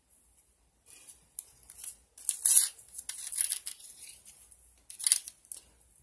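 A knife cutting and prying at a plastic blister pack of batteries: short scratchy crackles of plastic, the loudest a little under three seconds in and another about five seconds in.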